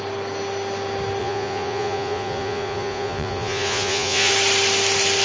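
Marinated soya chaap pieces going into hot mustard oil in a frying pan start to sizzle about three and a half seconds in, and the sizzle grows louder a moment later. Under it is the steady hum of an induction cooktop.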